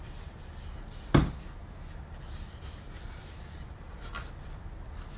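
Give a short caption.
Gloved hands rubbing Danish oil into a wooden stand, a faint, uneven swishing of cloth on wood.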